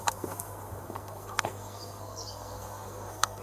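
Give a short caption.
Birds chirping on and off, over a steady low hum and a scattered few light clicks.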